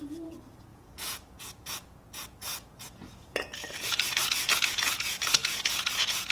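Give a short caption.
Chain brush scrubbing a motorcycle drive chain wet with chain cleaner, in quick back-and-forth strokes.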